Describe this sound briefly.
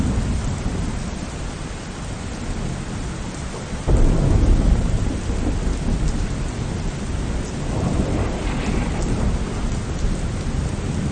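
Steady rain with rolling thunder.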